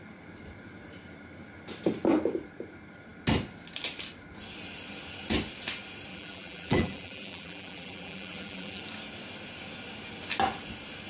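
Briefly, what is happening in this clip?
Cleaver chopping corn cobs into chunks on a round chopping block.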